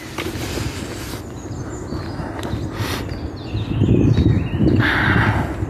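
Footsteps on an asphalt footpath with quiet outdoor background noise, the steps and rustle growing louder in the last two seconds.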